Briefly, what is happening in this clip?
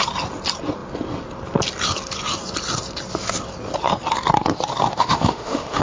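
Freezer frost being bitten and chewed close to a clip-on microphone: irregular, rapid crunching and crackling of soft, powdery ice between the teeth.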